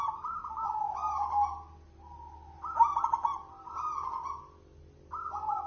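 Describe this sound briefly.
Zebra dove (perkutut) cooing.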